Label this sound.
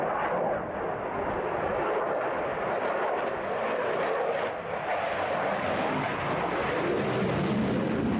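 jet engine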